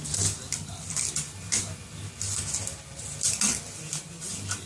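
Curly ribbon crinkling and rustling as a cat swats and grabs at it, in irregular short crackles and taps, the loudest pair about three and a half seconds in.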